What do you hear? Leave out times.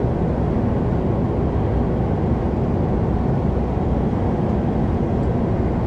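Steady in-cab drone of a Mercedes-Benz truck cruising at about 90 km/h on a wet motorway: engine and tyres on wet road.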